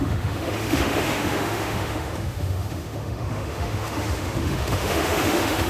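Small sea waves washing up the shore, with wind rumbling on the microphone; the wash swells about half a second in and again near the end.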